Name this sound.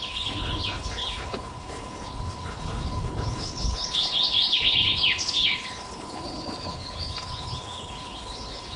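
bird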